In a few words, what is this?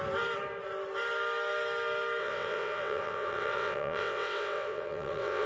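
steam whistle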